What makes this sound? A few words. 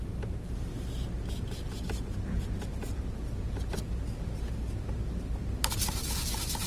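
paintbrush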